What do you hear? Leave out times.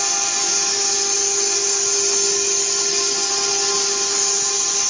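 Stone CNC router's spindle running at a steady high whine while its bit engraves a wet stone tombstone slab under water coolant, with a continuous hiss of cutting.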